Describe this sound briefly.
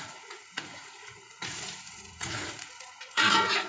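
A metal spatula scraping and knocking against a wok several times while turning and pressing an omelette.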